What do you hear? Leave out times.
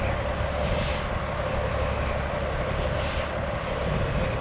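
Low, steady rumble of idling diesel truck engines with a steady hum over it, and a few short hisses at irregular moments.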